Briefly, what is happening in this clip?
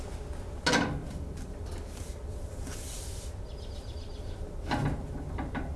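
Metal clunks and clicks from a ToughGrade RV swivel seat base as a seat is turned on it and its quarter-turn latch catches.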